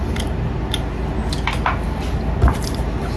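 A few light clicks and one sharper knock about two-thirds of the way through, from a clear plastic container being handled, over a steady low hum.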